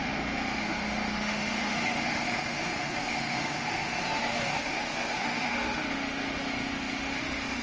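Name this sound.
sawmill engine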